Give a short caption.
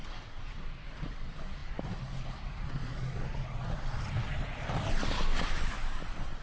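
Inline speed skate wheels rolling on an asphalt track as a skater sprints past close by.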